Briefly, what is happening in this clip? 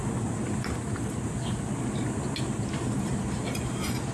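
Metal fork scraping and clinking against a ceramic plate while twirling pasta: a few sharp clinks.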